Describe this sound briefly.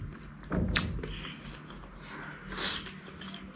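Close-up chewing, biting and wet mouth sounds of someone eating spicy noodles by hand.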